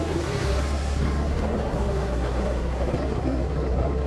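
TVS Jupiter scooter's 110 cc single-cylinder engine running steadily while riding, its note dipping briefly about half a second in, with wind rushing over the microphone.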